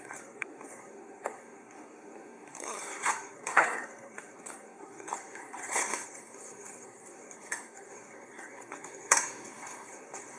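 Clear plastic shrink-wrap being torn and crumpled off a sealed football card box: irregular crinkling rustles, with sharper crackles about three and a half seconds in and again near the end.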